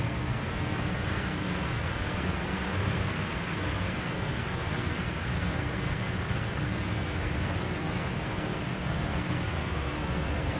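Steady rushing of a split-type air conditioner's indoor unit blowing cold air, with a low rumble as the airflow buffets the microphone.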